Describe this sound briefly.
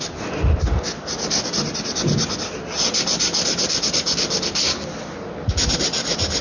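Felt-tip marker colouring on paper.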